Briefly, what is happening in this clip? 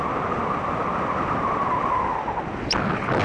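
Wind rushing and buffeting over the microphone of a camera on a bicycle coasting fast downhill on asphalt.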